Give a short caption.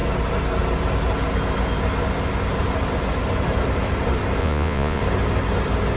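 Semi-truck's diesel engine running with a steady low rumble, heard from inside the cab as the rig rolls slowly.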